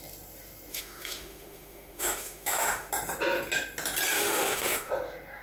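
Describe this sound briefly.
A spoon clinking and scraping against a metal pot in short irregular bursts, as a fried tempering of mustard seeds, onion, dried chillies and curry leaves is added to a vegetable curry and stirred in.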